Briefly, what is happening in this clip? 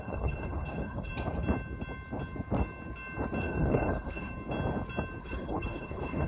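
Wind buffeting the phone's microphone in uneven gusts, with a set of steady high tones holding underneath.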